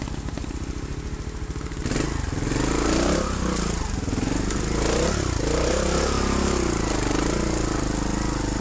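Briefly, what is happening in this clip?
Trials motorcycle engine running at low revs on a steep rocky climb.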